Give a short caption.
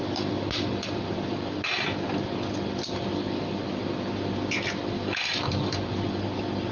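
Two eggs being cracked against a glass mixing bowl: a few sharp knocks of shell on glass.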